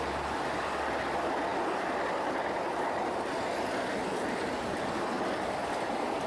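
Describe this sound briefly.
Talgo coaches of the 'Strizh' express train passing close by at speed: a loud, steady rush of wheels on rail.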